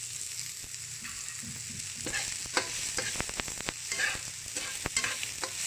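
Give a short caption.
Chopped onion and garlic sizzling in hot olive oil in a frying pan, a steady high hiss.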